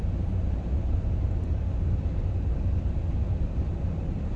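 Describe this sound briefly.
Steady low rumble of a Nissan NV350 van on the move, heard from inside the cabin: engine and road noise while driving.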